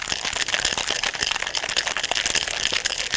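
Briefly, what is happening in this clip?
Ice cubes rattling and clattering inside a Boston shaker, a mixing glass sealed into a metal tin, shaken hard to chill and mix a cocktail. It is a fast, continuous rattle.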